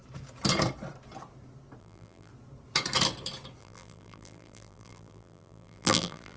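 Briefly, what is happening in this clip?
Small metal parts and tools being handled on a workbench: scattered clicks, clinks and knocks, some sharp and loud, over a low steady hum.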